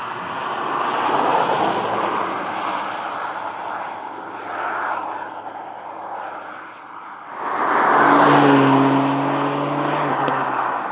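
Ford Puma ST's 1.5-litre turbo petrol engine and tyres heard as the car drives past along a road, the sound swelling and fading. About seven and a half seconds in, the car is much closer and louder, with a clear engine note that dips slightly in pitch as it pulls away.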